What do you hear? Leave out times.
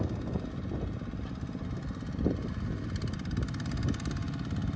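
Two-wheel walking tractor's single-cylinder diesel engine running steadily under load as it pulls a trailer of rice sacks through mud, with a knocking beat.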